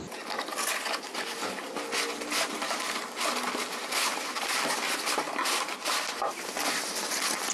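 Cardboard box being torn open by hand: crackling, tearing and rustling of the paperboard flap, with a sharp click about six seconds in. The rustling gets busier near the end as the nylon tripod carry bag is pulled out of the box.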